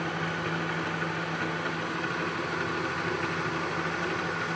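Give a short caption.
Bridgeport milling machine spindle running steadily with an edge finder chucked, a steady mechanical hum made of several tones.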